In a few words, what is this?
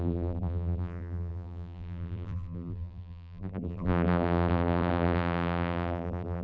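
wind noise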